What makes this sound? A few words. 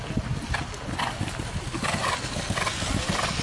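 horse hooves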